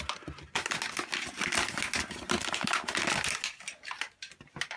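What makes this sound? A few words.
cardboard packaging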